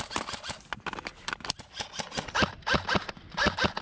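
Footsteps crunching quickly and irregularly over dry leaves and twigs on a forest floor, with sharp snaps of breaking sticks, loudest in the second half.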